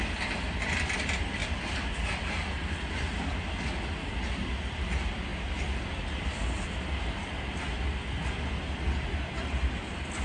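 Freight train of container flat wagons rolling past: a steady rumble of wheels on rails.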